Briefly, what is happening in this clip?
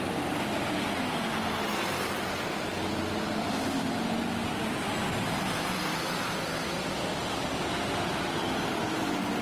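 A column of fire engines and other fire service vehicles driving past one after another: diesel engines and tyre noise rising and falling as each vehicle goes by.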